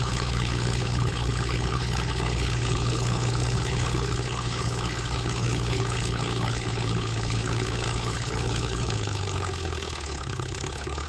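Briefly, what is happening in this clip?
Farmall Super H tractor's four-cylinder engine running steadily under load while pulling a weight-transfer sled.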